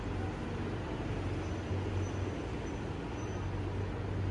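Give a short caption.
Indoor ice rink ambience while skaters practise on the ice: a steady low hum under an even wash of noise, with faint voices.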